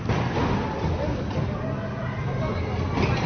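Electric bumper cars running around a dodgem arena: a steady rumble and hum with a few knocks a little after three seconds in, and riders' voices underneath.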